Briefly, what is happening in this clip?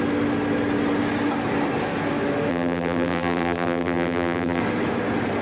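Falcon silage baler running: steady machine noise of its conveyor and baling chamber taking in chopped green fodder, with a constant low hum.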